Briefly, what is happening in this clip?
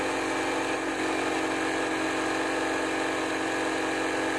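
Small Campbell Hausfeld portable air compressor running steadily, its motor and pump filling a pressure pot with air. The pot is stuck at about 20 psi, which is put down to the pot's spring-loaded safety valve venting early.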